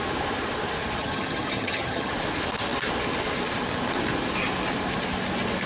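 Oracle cards being handled as one card is moved from the front of the deck to the back: faint ticks of card stock, with two sharp clicks close together about two and a half seconds in.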